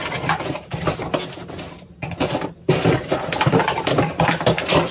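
A cardboard box and its packaging being handled: irregular rustling, scraping and light knocks and clicks.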